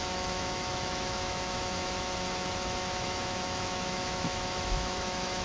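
Steady electrical hiss with a constant hum of several fixed tones: the recording's own noise floor, with nothing else sounding.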